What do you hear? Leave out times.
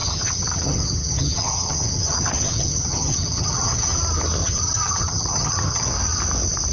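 A steady, high-pitched insect chorus, one unbroken trill, with a few faint clicks now and then.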